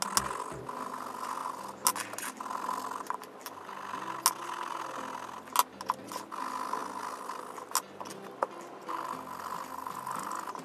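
Coloured pencil scratching on paper in quick back-and-forth shading strokes, in stretches, with several sharp clicks as pencils are put down on and picked up from the table.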